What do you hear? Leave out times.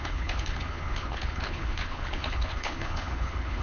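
Typing on a computer keyboard: short, irregularly spaced key clicks over a low steady hum.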